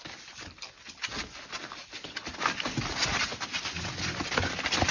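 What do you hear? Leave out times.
Lancashire Heeler mother and puppies scrabbling and padding about on a plastic tarp and bedding sheets.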